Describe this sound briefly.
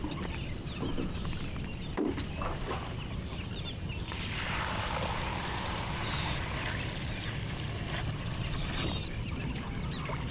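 Food being prepared with poultry calling in the background.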